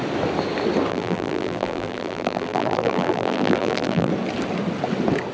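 Steady rush of surf and seawater washing around shoreline rocks, with scattered light knocks and scrapes from a person clambering over the rock.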